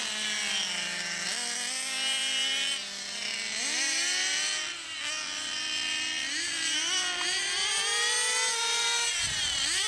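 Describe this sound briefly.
Small engines of radio-controlled model cars running laps, revving up and down over and over, with the pitch rising and falling and at times holding a steady lower note.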